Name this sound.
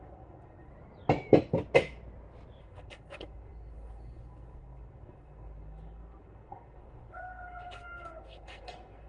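rooster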